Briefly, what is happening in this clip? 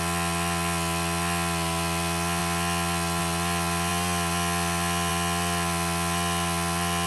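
Honda GS25 25cc four-stroke brush cutter engine running at high revs, steady.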